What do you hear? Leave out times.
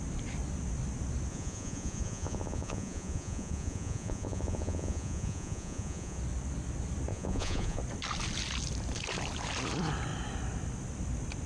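Open-water ambience from a kayak: a steady high insect drone over a low rumble.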